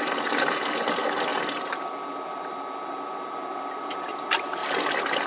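Water trickling and dribbling into the sump of an evaporative swamp cooler, with a single sharp click about four and a half seconds in.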